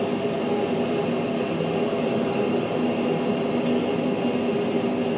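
Steady hum and whine of airliner engines on an airport apron, many held tones over a constant rush of noise.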